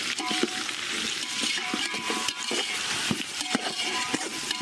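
Sliced onions sizzling in hot oil in a large metal pot as they sauté, stirred with a slotted metal ladle that clicks and scrapes against the pot many times.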